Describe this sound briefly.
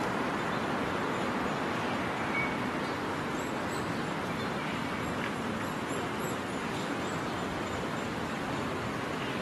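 Outdoor ambience: a steady wash of background noise.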